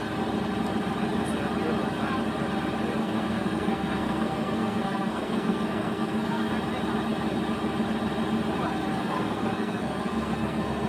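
Fieldking combine harvester running steadily while its unloading auger pours threshed paddy into a trailer: an even engine and machinery hum that does not change.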